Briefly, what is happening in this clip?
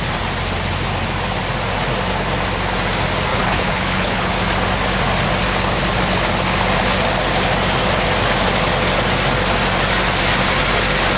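RK37 compact tractor's diesel engine running steadily while it pulls a rear blade along a gravel drive, with a steady hiss of limestone gravel scraping under the blade and tyres.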